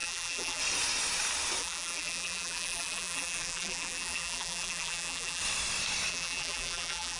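Aerosol spray-paint can spraying in one long steady hiss, with a thin whistle in it, that cuts off near the end.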